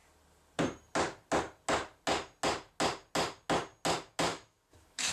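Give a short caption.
Wooden mallet knocking a turned pine column down into its three-legged foot base.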